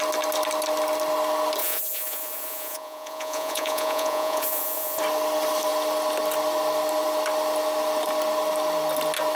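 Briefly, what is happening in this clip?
Bottle gourd and vegetables sautéing in an aluminium pot, with scattered crackles of sizzling over a steady droning hum.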